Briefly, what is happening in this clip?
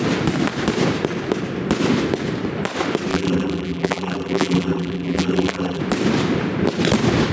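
Fireworks display firing a rapid, continuous volley of shells and comets, dozens of bangs and launch thuds following one another with hardly a pause.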